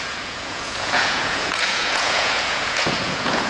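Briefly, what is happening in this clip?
Ice hockey warmup in an ice arena: irregular sharp cracks of sticks slapping pucks and pucks hitting the boards and glass, over a steady scrape of skates on the ice.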